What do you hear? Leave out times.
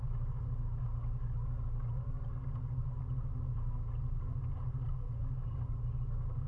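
Mariner 20 hp outboard motor running at a steady cruising speed, a constant low drone that never changes in pitch or level.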